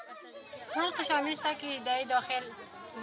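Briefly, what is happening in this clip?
Speech only: a woman talking in Dari (Afghan Persian).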